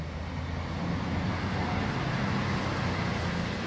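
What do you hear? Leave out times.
A train passing on the railway line beside the track.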